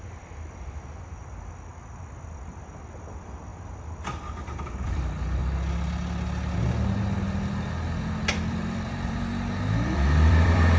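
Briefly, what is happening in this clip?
Diesel engine of a 2022 Bobcat S66 skid steer.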